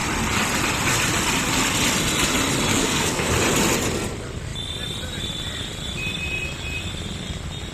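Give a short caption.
Outdoor street ambience of traffic and background voices, in several short segments that change abruptly.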